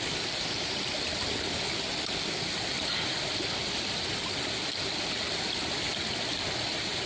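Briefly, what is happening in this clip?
Small stream running steadily.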